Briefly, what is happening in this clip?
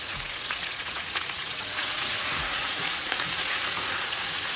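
Chicken pieces sizzling in hot oil in a frying pan as they are sautéed with whole spices and stirred with a spatula.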